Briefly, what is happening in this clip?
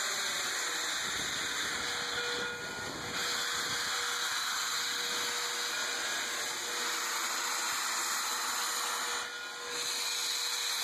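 Steady hiss of steam escaping from the open cylinder cocks of Frisco 1630, a 2-10-0 Decapod steam locomotive, swelling louder now and then.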